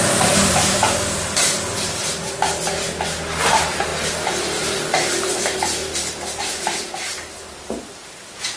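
A metal spoon stirring a thick flour batter in a stainless steel pot, scraping and clinking against the pot's side at an uneven pace of about one to two knocks a second.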